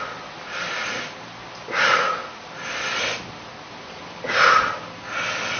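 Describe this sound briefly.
A man breathing hard and rhythmically from the exertion of a set of one-arm dumbbell preacher curls.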